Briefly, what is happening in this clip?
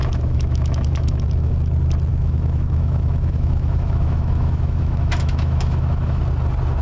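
Car driving on a gravel road, heard from inside the cabin: a steady low rumble of engine and tyres on gravel.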